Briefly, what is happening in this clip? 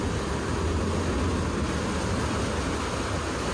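Whitewater rushing steadily along the concrete channel of a river-rapids raft ride, with wind noise on the microphone.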